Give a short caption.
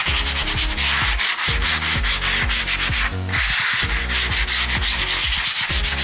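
Hand sanding with a fine-grit abrasive sponge, rubbed quickly back and forth over dried primer on an oak cabinet door. It is de-nibbing, smoothing the rough primer before painting.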